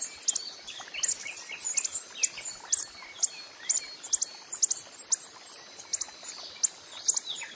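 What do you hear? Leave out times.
Hummingbird calling.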